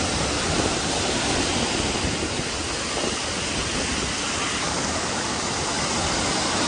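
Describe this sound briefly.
Rough sea surf breaking and washing around the pier pilings below: a steady rush of churning, foaming water.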